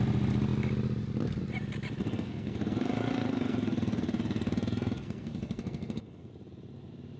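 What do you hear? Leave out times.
Adventure motorcycle engines running.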